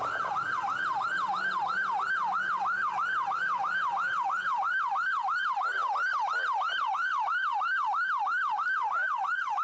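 Police car siren on a fast yelp, its pitch sweeping up and down about four times a second without a break.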